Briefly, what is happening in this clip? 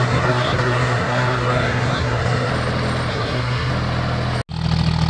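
John Deere tractor's diesel engine running steadily under load while pulling a rotary tiller through wet soil, the tiller adding a dense churning noise over the engine's low drone.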